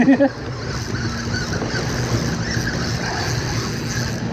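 A brief loud voice-like call at the very start, then the steady drone of a passing powerboat's engine over the wash of its wake on the water around the kayak.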